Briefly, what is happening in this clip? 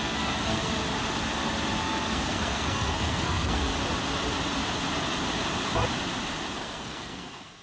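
Steady rush of water falling over a waterfall.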